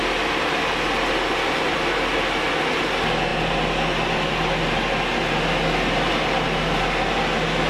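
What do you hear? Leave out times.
Air scrubbers (air filtration machines) running steadily: a constant fan noise with a low hum underneath.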